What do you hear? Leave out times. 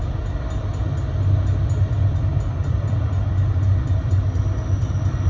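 Low rumble of an approaching diesel freight train, growing steadily louder.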